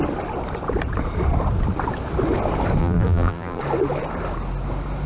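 Sounds of a plastic fishing kayak on the water: low wind rumble on the microphone with scattered small knocks. A low steady hum comes in about two-thirds of the way through.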